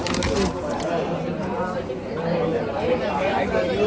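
Brown paper bag crackling as it is handled for the first moment or so, then indistinct background chatter of many voices.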